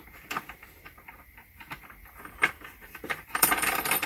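Small metallic clicks and clinks of a steel nut being handled and turned on a bent 3/8-inch all-thread rod, scattered at first and coming thicker near the end.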